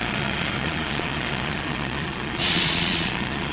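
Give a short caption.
Telehandler's diesel engine running steadily at idle.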